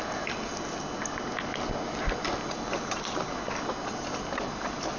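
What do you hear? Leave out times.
Eating at a table: chewing, with scattered light clicks and clinks of a metal spoon against plates and bowls.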